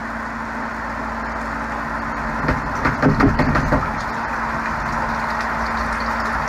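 Laundry Alternative Mega spin dryer's motor and drum spinning with a steady hum. About two and a half seconds in there is a brief loud burst as water begins gushing from the drain spout into a glass bowl, then the water keeps pouring and splashing steadily under the hum.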